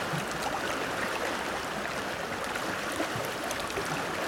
Soundscapes > Nature
Sea waves on the rocks
Sea waves crashing against rocks. Recorded above a rock at medium range from the waves. Recorded with a Zoom H1 essential.
water, rocks, sea, coast, field-recording, waves, beach, nature, ocean